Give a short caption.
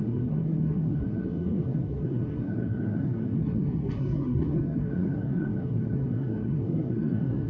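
Airbus A330-200's GE CF6-80E1 jet engines and the rushing air, heard steady and loud from inside the passenger cabin.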